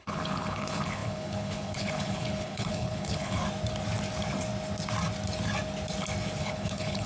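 Plastic rice paddle stirring rice in coconut milk inside a rice cooker's pot, with short scrapes and taps of the paddle against the pot and liquid squishing, over a steady hum. The sounds start about a third of half a second in.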